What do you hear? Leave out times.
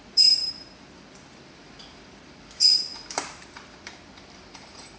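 A corella chewing and tearing at a cardboard box and paper straws with its beak: a steady run of small crunches and clicks.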